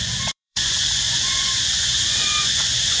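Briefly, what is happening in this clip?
Steady insect drone with a low rumble beneath it, and short whistle-like calls now and then.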